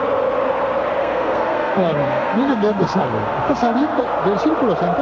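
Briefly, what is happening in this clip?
A football commentator's drawn-out goal cry.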